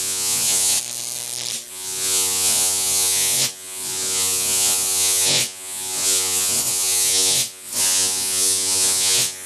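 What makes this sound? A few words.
electric arc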